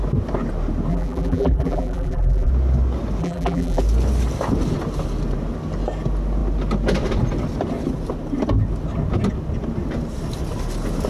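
Jeep Wrangler Rubicon crawling over rough off-road terrain, heard from the cabin: a low engine rumble under scattered sharp knocks and clunks, the loudest about eight and a half seconds in.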